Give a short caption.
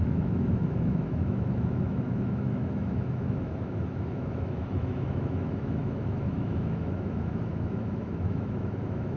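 A car driving along a road, heard from inside the cabin: a steady low hum of engine and tyres.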